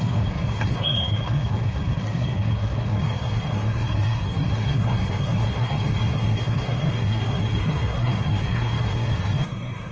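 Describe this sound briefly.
A steady low rumble, with a few faint light clicks of a wooden spatula against a metal pan as food is scooped onto a plate.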